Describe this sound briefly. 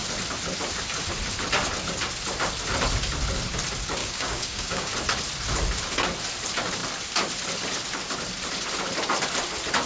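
Steady rain falling.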